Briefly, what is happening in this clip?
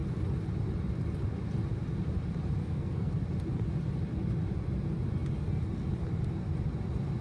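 Steady low rumble of an airliner, heard inside the passenger cabin. It holds even throughout, with no change in engine pitch.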